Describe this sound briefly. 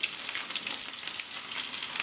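Marinated chicken pieces coated in potato starch sizzling in oil in a nonstick frying pan, turned now and then with wooden cooking chopsticks.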